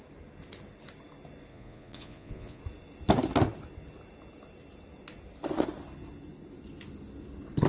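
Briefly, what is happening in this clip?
Hands pulling the stems off hot green peppers, with small snaps and clicks throughout and about six louder knocks as peppers and small kelek melons are dropped into a plastic bowl and a metal tray.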